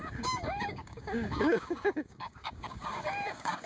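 Several white domestic geese honking repeatedly and over one another, calls rising and falling in pitch, as they fight with dogs.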